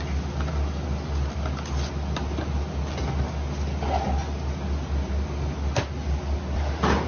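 Steady low rumble of commercial kitchen machinery, with a few short rustles and taps from the cling-film-covered steel tray being handled, the sharpest about six seconds in and another about a second later.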